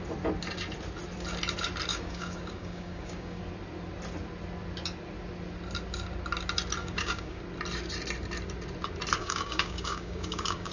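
A budgerigar moving in and out of a wooden nest box makes a run of small sharp clicks and scrapes, busiest in the second half, over a faint steady hum.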